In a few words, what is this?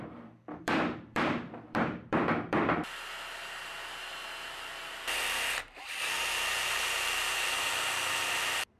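hammer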